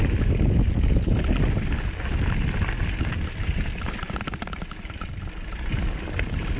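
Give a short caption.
Wind rushing over the microphone and tyres rolling on a dirt trail during a mountain-bike descent: a loud, uneven low rumble with hiss above it.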